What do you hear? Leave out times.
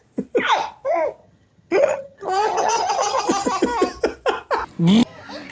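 A baby laughing hard.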